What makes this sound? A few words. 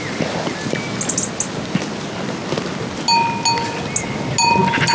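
goat bell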